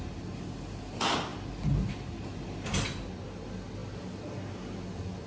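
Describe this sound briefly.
A flat square metal plate knocking against the worktable as it is set down and pushed against rolled baklava pastry: a few dull knocks.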